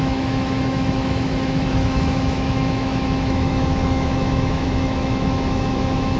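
Steady electrical hum at one constant pitch over a soft hiss, with a brief rustle near the end.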